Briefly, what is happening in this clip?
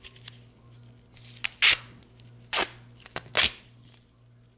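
Adhesive tape being pulled off a roll in about five short, ripping pulls, as it is wound around wrists and ankles.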